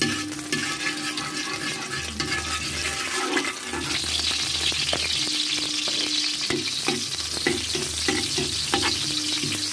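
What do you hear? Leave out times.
Chopped onion and garlic sizzling in hot oil in a wok, sautéing, with a metal spatula scraping and clicking against the pan as it stirs.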